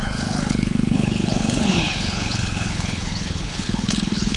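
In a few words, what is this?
rooster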